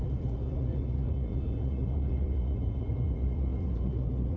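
Steady low rumble of a moving light-rail train heard from inside the passenger carriage, with a faint, high, steady whine above it.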